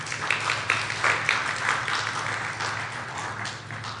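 Audience applauding, rising quickly at the start and gradually dying away toward the end.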